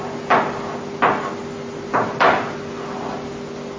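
Chalk striking and stroking a blackboard as a figure is drawn: four short sharp knocks, the last two close together, each fading quickly.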